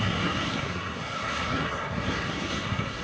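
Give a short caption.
Large rubber-tracked tractor's diesel engine running steadily as it pulls a Seedmaster seed drill.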